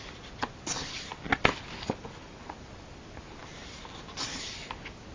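Pages of a photobook being turned by hand: soft papery swishes and a handful of light taps and clicks, most of them in a cluster between about half a second and two seconds in, with another swish a little after four seconds and a click near the end.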